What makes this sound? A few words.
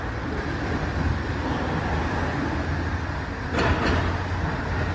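background noise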